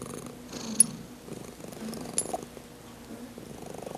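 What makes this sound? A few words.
cat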